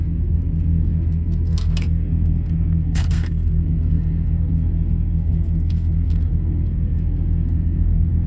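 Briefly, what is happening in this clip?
Takeout food packaging being handled.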